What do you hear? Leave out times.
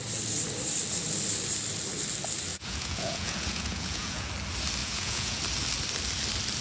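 Seafood steaming and sizzling on a hot metal griddle over a portable gas burner, a steady hiss.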